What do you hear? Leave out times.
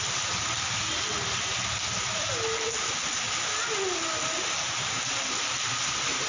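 Steady rain falling on a wet paved road, an even hiss of drops that holds at one level throughout.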